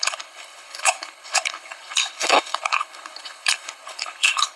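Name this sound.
cookie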